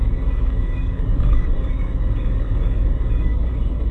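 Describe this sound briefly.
Steady low rumble of a car driving, heard from inside the car through a dash camera, with a faint steady high tone above it.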